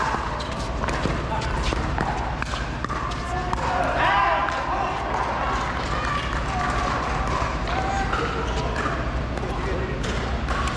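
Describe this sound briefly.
Pickleball paddles striking a hard plastic pickleball, with the ball bouncing on the court: sharp pops scattered irregularly throughout, over a steady murmur of voices.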